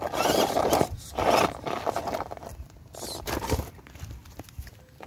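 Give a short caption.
Electric RC rock crawler clambering over rocks: its tyres and chassis scrape and crunch on stone and gravel in uneven bursts.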